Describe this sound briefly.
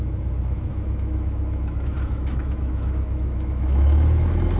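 Fishing boat's engine running steadily under way, a strong low hum.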